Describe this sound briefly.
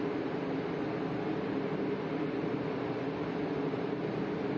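Steady machinery drone of a tanker's engines and ship's machinery, heard from on deck during berthing: an even hum with a broad rush over it.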